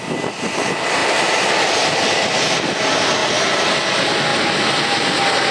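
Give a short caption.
Boeing 777-300ER's two GE90-115B turbofan engines at takeoff thrust through the takeoff roll and lift-off: loud, steady jet noise with a thin high whine running through it.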